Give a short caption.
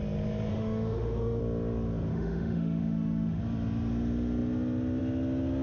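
2017 Aprilia Tuono V4 1100 RR's V4 engine through a Graves exhaust, heard onboard at track speed: the revs climb slowly and fall away again several times as it drives through corners.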